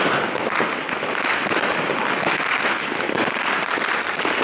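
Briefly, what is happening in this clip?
Many fireworks and firecrackers going off at once in a dense, continuous crackle of pops and bangs.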